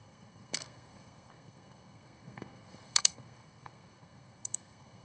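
A few sharp clicks from a computer mouse and keyboard: a single click about a second in, then a close pair of clicks a little past the middle and another fainter pair near the end, over a low room hiss.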